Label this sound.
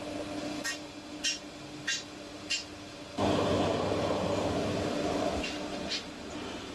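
lathe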